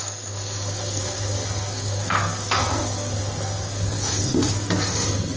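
Spatula stirring and scraping thick coriander-leaf paste in a nonstick pan, with a few sharp knocks of the spatula against the pan, over a steady low hum.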